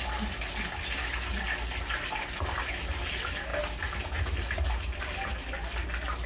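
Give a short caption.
Hot oil sizzling in a skillet as pieces of fried chicken are lifted out and set in a plastic container.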